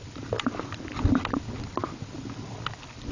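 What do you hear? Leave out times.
Water sloshing and gurgling against a camera held at and just under the sea surface while snorkeling.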